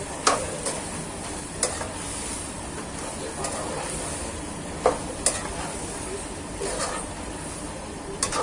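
Celery stir-frying in a wok: a steady sizzle, with the spatula scraping and several sharp knocks of it against the pan.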